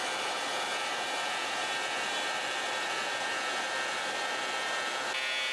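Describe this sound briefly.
Hot air rework station blowing a steady hiss with a faint fan whine onto a BGA chip, reflowing its solder joints.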